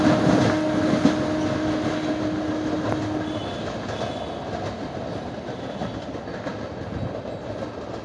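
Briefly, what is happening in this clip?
Bangladesh Railway intercity passenger train, a diesel-electric locomotive hauling coaches, passing through a station without stopping.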